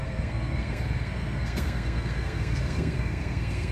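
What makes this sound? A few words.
diesel locomotive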